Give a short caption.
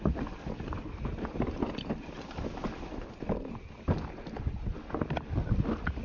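Mountain bike riding down a rocky, technical trail: tyres rolling and knocking over stones and roots, with the bike rattling and clunking irregularly throughout, and some wind noise on the microphone.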